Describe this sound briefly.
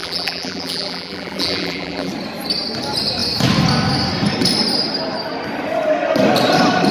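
Basketball bouncing on a hardwood gym floor, with short high squeaks and the shouts and cheers of spectators and players in a large gym.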